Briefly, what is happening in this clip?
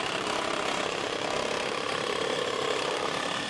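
Dremel Moto-Saw compact scroll saw running steadily, its reciprocating blade cutting a curve through plywood.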